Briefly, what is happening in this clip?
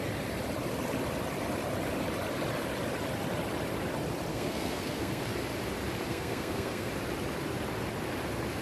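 Small rocky hill river, the Chel, rushing over boulders: a steady rush of fast-running water that shifts a little in tone a couple of times.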